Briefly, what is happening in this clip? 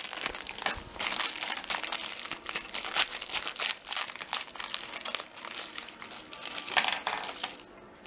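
Clear plastic wrapper of a fortune cookie crinkling and crackling as it is worked and torn open by hand.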